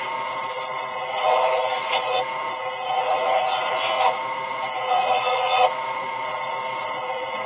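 Wood lathe running with a steady motor whine while a turning tool cuts the spinning wood, giving a hissing scrape in four passes with short breaks between them.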